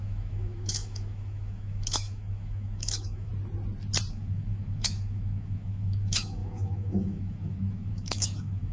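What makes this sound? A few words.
fidget toy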